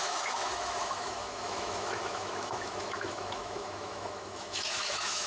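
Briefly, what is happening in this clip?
Milk pouring from a carton into a steel pot of hot flour-and-oil roux, being added for a béchamel sauce.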